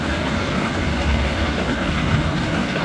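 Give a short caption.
Steady rushing noise with no distinct sounds in it, like wind or water outdoors, with a low rumble underneath.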